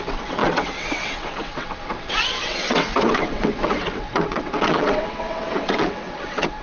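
Hard plastic RC truck body shell being fitted onto the chassis of a Traxxas X-Maxx: a scattered series of clicks and knocks as it is handled and pressed into place. A brief rushing noise comes about two seconds in.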